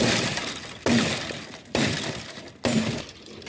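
Five heavy strikes of a long-handled mattock into stony ground strewn with dry branches, about one a second, each a sharp crack followed by a short crunching, scattering rattle.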